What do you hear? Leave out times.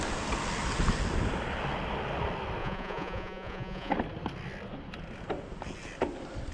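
Mountain bike ridden along a dirt trail: wind buffeting the camera microphone over tyre noise, with scattered clicks and rattles from the bike over bumps.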